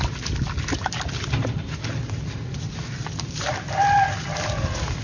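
Hands squeezing and crumbling a soaked sand-cement chunk in a tub of watery grey paste: wet squishing with scattered gritty crackles. A rooster crows once, about four seconds in, louder than the crumbling.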